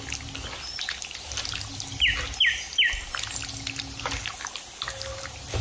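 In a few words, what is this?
bird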